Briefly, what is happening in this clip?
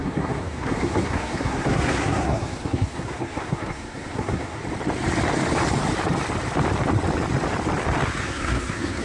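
Storm surf on the Sea of Azov, a steady rush of breaking waves and churning water against a wrecked concrete embankment.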